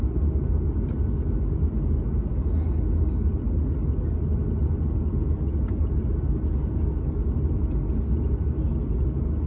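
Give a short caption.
Steady low rumble inside the cabin of a Boeing 737 MAX 9 airliner, from its engines and the air rushing past the fuselage.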